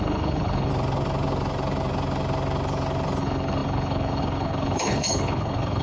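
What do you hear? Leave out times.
New Holland NH95 backhoe loader's diesel engine running steadily near idle while the front loader bucket is worked hydraulically, the engine note shifting several times as the hydraulics take load.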